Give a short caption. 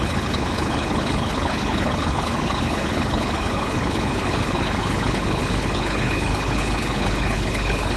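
Scania R480 truck's six-cylinder diesel engine idling steadily, with a thin, steady high whine above the engine hum.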